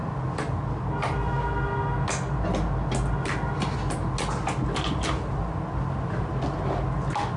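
Clear amber slime being poked, pressed flat and squeezed by hand, giving irregular small clicks and pops from the air trapped in it. The loudest pop comes near the end.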